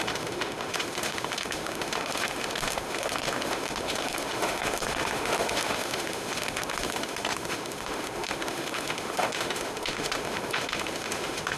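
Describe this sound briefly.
Wood fire burning in a wood stove, crackling with irregular sharp pops and snaps over a faint steady hiss.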